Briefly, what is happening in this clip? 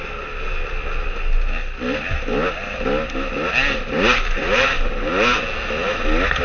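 Dirt bike engine under way, its pitch rising over and over as the rider twists the throttle and shifts through the gears.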